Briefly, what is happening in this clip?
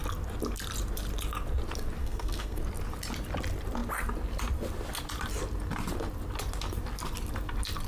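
Close-miked eating sounds: two people chewing and biting rice and chicken curry, with irregular sharp wet mouth clicks over a steady low hum.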